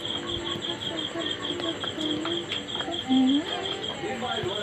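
Slate pencil being bitten and crunched, sharp crisp clicks, over a cricket chirping steadily in rapid even pulses. A short, louder low tone sounds about three seconds in.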